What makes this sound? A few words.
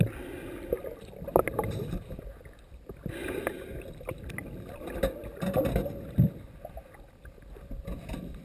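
underwater water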